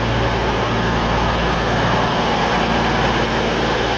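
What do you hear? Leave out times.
A diesel train's engine running steadily with a low, even hum.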